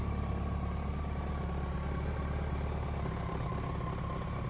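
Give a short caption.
2003 BMW K1200GT's inline-four engine idling steadily.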